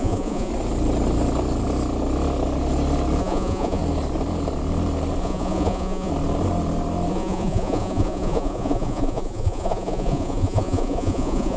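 Motorcycle engine running steadily while ridden over a rocky dirt trail, its low note easing a little about seven and a half seconds in.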